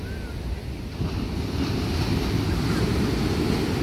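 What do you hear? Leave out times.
Ocean surf breaking and washing up the beach, with wind buffeting the microphone as a steady low rumble.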